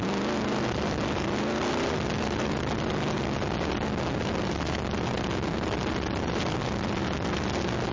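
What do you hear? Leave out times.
Engine of a winged open-wheel sprint-type race car running hard at racing speed, heard from a camera mounted in the cockpit, with heavy wind noise over the microphone.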